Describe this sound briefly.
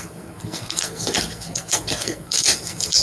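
Trading cards being handled: an irregular run of short, crisp rustles and clicks as cards are slid and shuffled.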